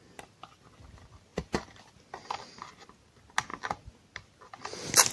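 Small scale-model pieces, a miniature hand truck with crates and a figurine, clicking and tapping lightly as fingers set them down on a plastic diorama sidewalk. A dozen or so scattered soft ticks, with faint handling rustle between them.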